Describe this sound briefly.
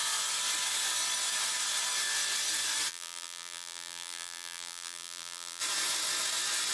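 Table saw running steadily, its circular blade cutting through a block of dark hardwood.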